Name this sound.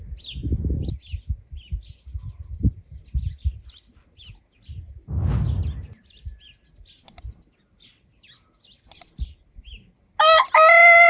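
rooster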